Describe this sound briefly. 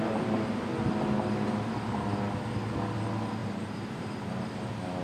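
Federal Signal 2001-130 rotating tornado siren winding down after its alert signal, its tone sliding slowly lower in pitch and fading.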